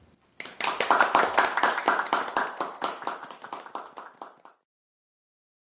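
Hand clapping, starting about half a second in as a dense patter of claps that tapers away over about four seconds and then cuts off.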